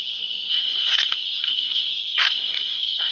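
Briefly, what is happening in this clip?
Steady high-pitched drone of insects in the forest, with a few crunching footsteps on dry fallen leaves.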